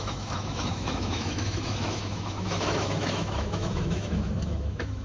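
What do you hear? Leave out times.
Wheeled shopping basket trolley rolling and rattling over a tiled supermarket floor, over a steady low hum.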